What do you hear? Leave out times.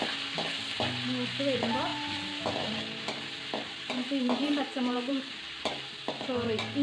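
Metal ladle stirring curry leaves and chillies frying in hot oil in an aluminium kadai: steady sizzling with repeated scrapes and clicks of the ladle against the pan.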